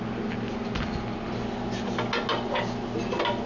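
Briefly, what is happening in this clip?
Clanks and knocks of a cast aluminum mailbox and its hardware being handled on a workbench.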